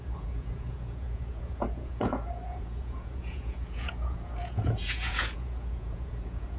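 Handling noises on a workbench: two sharp knocks about one and a half seconds in as the small metal lump is put down, then scraping and rubbing as a hand grips and turns a large black stone on a paper-covered bench, over a steady low hum.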